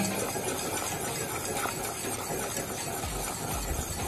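Sugar syrup simmering in a steel saucepan with a low, even hiss, stirred with a wire whisk. The whisk gives a light clink against the pot right at the start.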